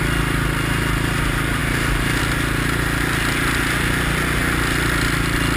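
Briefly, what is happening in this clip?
ATV engine running steadily under way, with a hiss that swells and eases a couple of times.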